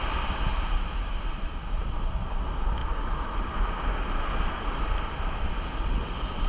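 Wind buffeting the microphone in a steady low rumble, over the even hiss of ocean surf breaking on the beach.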